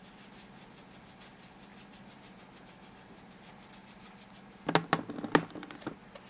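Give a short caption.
A duster brush raked across the pleated filter of a Hitachi PV-BEH900 cordless vacuum, the bristles flicking over the pleats in a rapid, even ticking.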